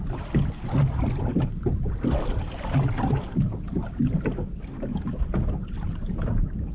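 Water slapping irregularly against the hull of a small boat, over a low rumble of wind on the microphone.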